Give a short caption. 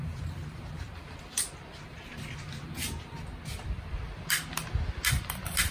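Sharp clicks of hard objects knocking together. A few come singly.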